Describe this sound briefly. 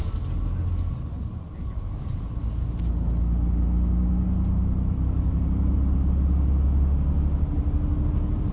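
Shuttle bus engine and road noise heard from inside the cabin while driving through a tunnel: a steady low rumble with a faint engine hum that rises and falls a little.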